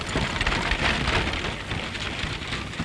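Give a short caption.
A team of horses galloping while pulling a stagecoach.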